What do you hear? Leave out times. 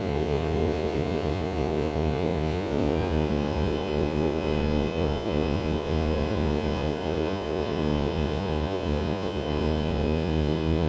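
A ferry's engine running steadily.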